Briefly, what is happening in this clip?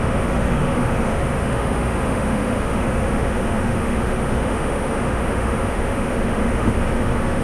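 Car idling with a steady rumble and hiss.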